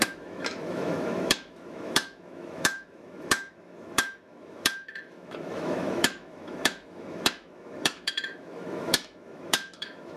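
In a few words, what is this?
hammer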